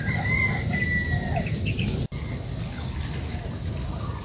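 Outdoor ambience with a bird calling in short gliding whistles over a low rumble. The sound drops out for an instant about two seconds in, and after that a thin steady high tone runs under the rumble.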